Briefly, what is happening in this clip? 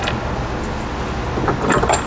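Hand tools and bolts clinking: a hex key and driver working bolts into the floor, metal tapping and scraping on metal.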